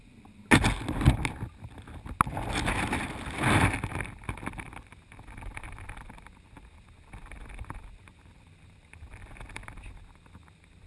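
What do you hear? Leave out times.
Muffled rushing and rumbling of water against an underwater camera housing as it sinks on a line.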